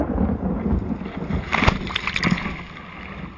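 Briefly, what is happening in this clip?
Heavy rain beating on a tent with rolls of thunder.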